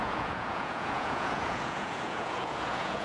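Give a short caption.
Steady motorway traffic noise of lorries and cars passing below: tyre roar and engines, swelling a little as each vehicle goes by.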